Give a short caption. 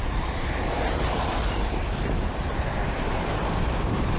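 Wind buffeting a bike-mounted camera's microphone as a road bike rides at speed, with road traffic passing alongside.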